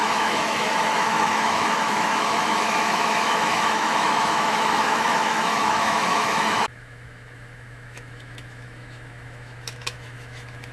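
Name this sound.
hair dryer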